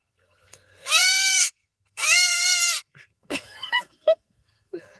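Baby goat bleating loudly twice, each call lasting under a second with its pitch rising and then falling.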